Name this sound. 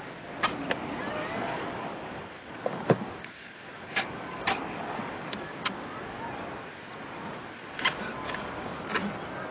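cordless drill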